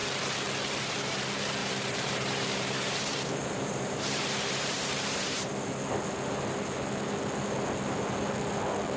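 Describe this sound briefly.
Sea-Doo Spark's three-cylinder Rotax 900 HO ACE engine and jet pump running at a steady, unchanging pitch at racing speed, with wind on the microphone and rushing water.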